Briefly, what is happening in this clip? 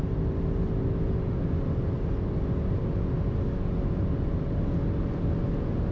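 Two turbocharged four-cylinder engines, a VW Golf R Mk8 and an Audi S3 saloon, pulling at full throttle from inside the cabin, their sounds mixed together.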